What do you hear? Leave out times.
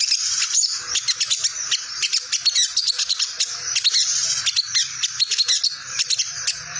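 Olive-backed sunbird (sogon) giving its fast, continuous twittering chatter, the 'ngriwik' call, in a jumbled run of quick high chirps. It is used as a lure call to make other sunbirds answer and sing.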